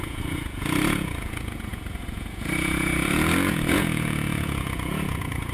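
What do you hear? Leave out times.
Pit bike's small single-cylinder engine revving up and easing off again and again as it is ridden along a rough dirt trail, heard from the rider's helmet.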